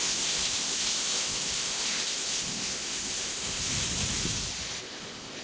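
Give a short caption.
Waterfall rushing steadily as it plunges into a pool.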